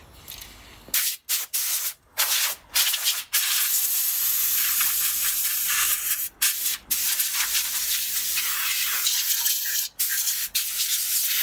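Compressed-air blow gun hissing as it blows dust off a brake caliper: a few short blasts, then a long steady blast broken by a few brief pauses.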